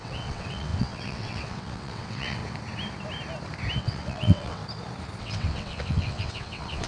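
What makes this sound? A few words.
bird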